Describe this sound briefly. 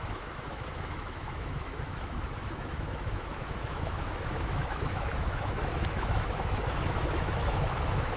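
Running water from pool water features.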